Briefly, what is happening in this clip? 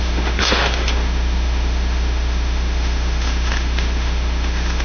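Scissors cutting and trimming cardstock: a string of short snips and paper-handling rustles over a steady low electrical hum.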